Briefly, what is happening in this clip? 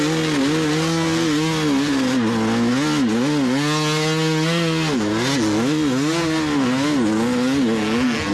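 Dirt bike engine revving up and down again and again.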